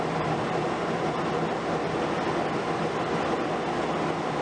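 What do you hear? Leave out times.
Diesel engines of heavy demolition excavators, a Liebherr R 950 Demolition long-front among them, running at a steady, even pitch with no distinct impacts.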